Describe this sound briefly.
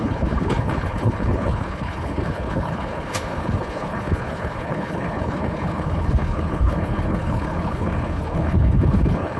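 Cummins ISM 350 inline-six diesel in a Kenworth W900 mixer truck idling steadily, with a few short low bumps over it.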